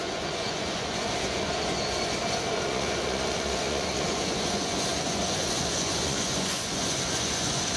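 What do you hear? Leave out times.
GBRF Class 66 diesel-electric locomotive.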